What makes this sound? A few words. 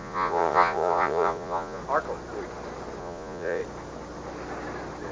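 dog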